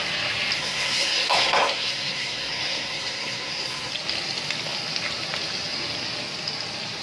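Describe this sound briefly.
Stuffed kachori deep-frying in hot oil in an iron kadhai on a low flame.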